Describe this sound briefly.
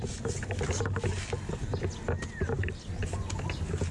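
Indistinct voices over a steady low rumble, with scattered clicks and a few short chirps.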